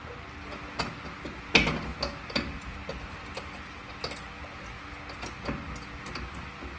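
Scattered clicks and knocks, with a sharper knock about one and a half seconds in, from a pry bar levering a BMW i3's rear suspension knuckle down to line up the lower strut bolt.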